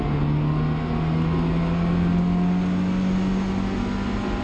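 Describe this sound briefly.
Classic Mini race car's A-series four-cylinder engine, heard from inside the cabin, revving hard through the gears.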